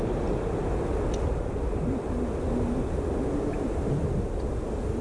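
Wind buffeting the microphone of a GoPro mounted on an open boat, a steady low rumble.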